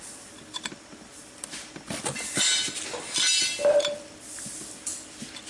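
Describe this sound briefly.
Steel spanners clicking and clinking against the bolts of a twin-cylinder air compressor pump and against each other as the bolts are worked.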